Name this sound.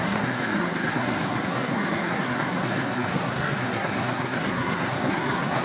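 tractor engine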